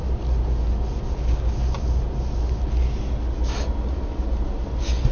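Cotton fabric being handled and smoothed by hand: a few soft brushing rustles over a steady low hum.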